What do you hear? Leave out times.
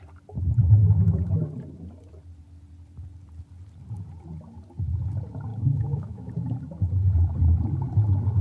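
Water heard underwater.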